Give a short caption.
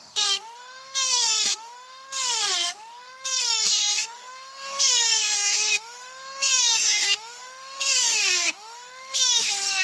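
Handheld electric wood planer running and cutting along a timber beam in short repeated passes.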